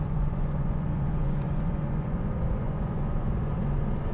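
Supercharged LS V8 in a Nissan 240sx running at a steady cruise, heard from inside the cabin as a low, even drone.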